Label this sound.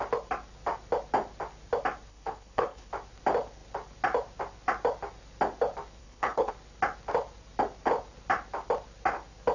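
knocking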